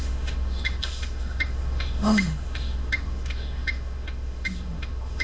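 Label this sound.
turn signal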